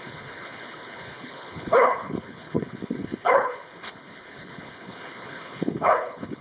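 A dog barks three times, a second or two apart, over a steady hiss of rain and small hail falling on pavement and gravel.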